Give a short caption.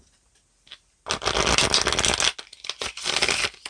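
A deck of tarot cards being shuffled by hand. Two light taps come first.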